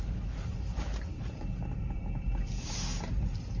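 Low, steady cabin rumble inside a Tesla electric car as it rolls to a stop, with a brief soft hiss about three seconds in.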